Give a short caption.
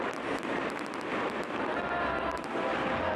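Aerial fireworks bursting overhead: a dense, continuous run of sharp cracks and pops over a low rumble of explosions.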